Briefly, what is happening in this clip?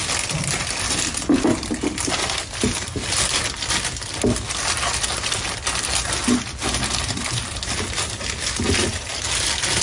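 Clear disposable plastic gloves crinkling and rustling in irregular bursts as gloved hands roll rice into fried tofu skins.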